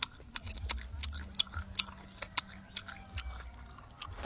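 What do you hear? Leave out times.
Close-up eating of spicy fried snails: steady chewing with sharp clicks of shells and a small metal pin, and about three louder sucking noises as snail meat is drawn from the shells.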